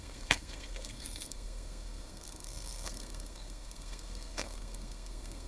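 Small handling noises from a clear plastic tackle box: a few sharp clicks, the loudest about half a second in, with light rattling and rustling of lures between them.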